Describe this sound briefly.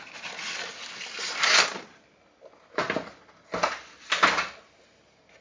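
Cardboard boxes of coffee capsules being handled on a cupboard shelf: a series of short scrapes and rustles as the boxes are slid about, pulled out and opened.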